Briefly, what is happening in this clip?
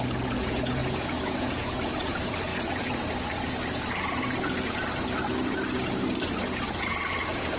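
Shallow creek water trickling steadily.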